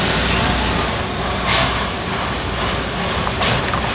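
Steam locomotive N&W 611 standing with a steady low rumble and hiss, with two brief louder swells of noise, about 1.5 seconds in and near the end.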